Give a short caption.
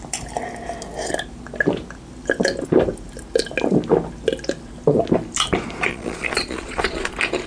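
Chewing a mouthful of fried hash brown topped with mashed avocado: a dense, irregular run of short clicks and wet mouth sounds.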